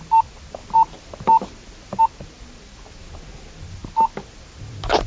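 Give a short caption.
Nokia 1011 keypad beeping as a PIN is entered.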